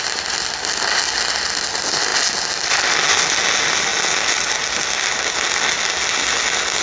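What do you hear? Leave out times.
E6010 stick-welding arc on a 1/8 inch rod, crackling steadily as a digging root pass is run into the gap between the beam's web and flange.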